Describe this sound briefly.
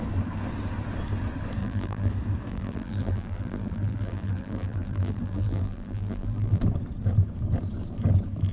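Footsteps on a paved sidewalk at a walking pace, over a low steady rumble.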